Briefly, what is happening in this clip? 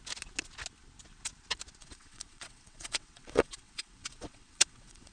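Scattered small clicks, taps and scrapes of a small screwdriver and gloved hands prying silicone potting off a fiber laser's spool of spliced optical fibers.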